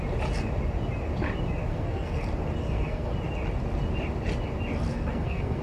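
Small birds chirping in short, repeated calls over a steady low background rumble.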